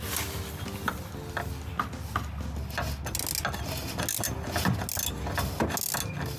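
Ratchet wrench loosening an oil filter. A few scattered clicks come first, then from about two and a half seconds in, short runs of rapid clicking, one run per stroke.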